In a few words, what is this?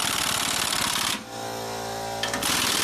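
impact wrench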